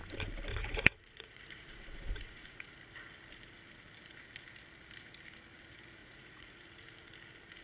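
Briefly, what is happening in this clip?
Underwater ambience picked up by a GoPro in its waterproof housing at depth: a steady crackling hiss with scattered clicks.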